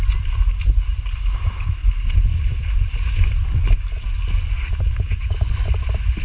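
Wind buffeting a GoPro Hero9's microphone: a heavy, fluttering rumble with no engine tone. Short irregular crunches of footsteps on coarse, shelly sand run through it.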